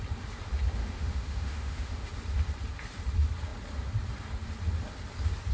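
Wind buffeting the microphone outdoors: a low, uneven rumble that swells and drops throughout, over a faint steady hiss.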